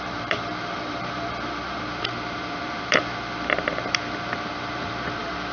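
Hitzer wood stove with a fire going: a few sharp pops and ticks over a steady faint hum. The loudest pop comes about two and a half seconds in, followed by a quick cluster of smaller ones.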